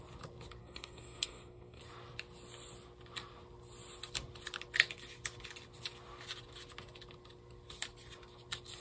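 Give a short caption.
Origami paper being folded and creased by hand: an irregular run of soft taps, clicks and crinkles as fingers press and flatten the paper.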